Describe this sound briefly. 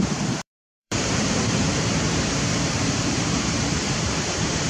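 Steady, even hiss of outdoor background noise.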